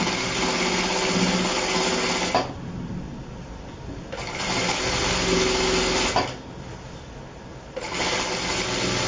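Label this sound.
sewing machine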